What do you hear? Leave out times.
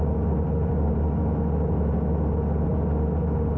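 Case Puma 240 tractor's six-cylinder diesel engine running steadily under load while pulling a plough, holding one even pitch throughout.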